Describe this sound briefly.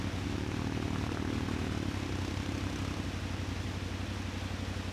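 ATV engine idling steadily, with the rush of a swollen, fast-running mountain creek behind it.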